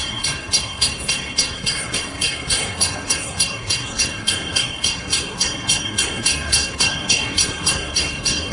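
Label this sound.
crossing bell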